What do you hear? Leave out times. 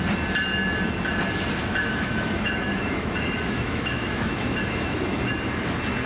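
Diesel locomotive horn on CPKC's Holiday Train sounding two blasts for a grade crossing.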